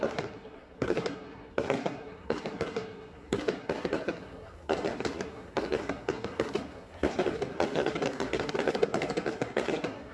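Daytime fireworks going off in rapid volleys of cracking bangs. A fresh, louder barrage breaks out every second or two, with a brief lull shortly before the end.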